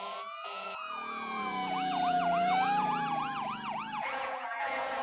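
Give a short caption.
Several emergency-vehicle sirens sounding together: slow wails sliding down and up.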